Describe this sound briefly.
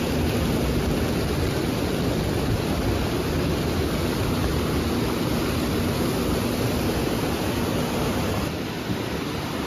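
Steady rush of a fast river flowing over a rocky bed, a continuous noise of rushing water.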